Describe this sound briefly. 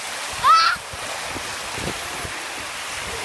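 Ocean surf breaking and washing in, a steady rush of water.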